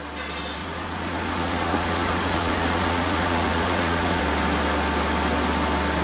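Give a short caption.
Buzz saw driven off a Kubota B7100's three-cylinder diesel running steadily, its large circular blade cutting through slab wood and polewood.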